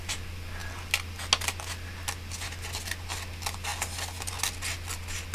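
Scissors cutting around a paper pattern in short snips: a run of quick, irregular clicks, with a low steady hum underneath.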